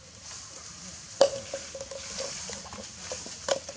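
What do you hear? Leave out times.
Hollow plastic jar knocked and scraped about on a concrete floor by monkeys. Several sharp knocks, each with a short hollow ring.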